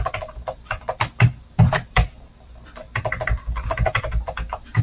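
Typing on a computer keyboard: irregular key clicks, with a short pause about halfway through.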